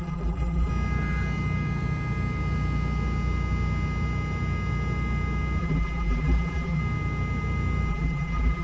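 Hitachi Zaxis 210-6 hydraulic track excavator running steadily: a deep, even diesel drone with a steady high whine over it as the hydraulics ease the quick coupler toward the bucket pin.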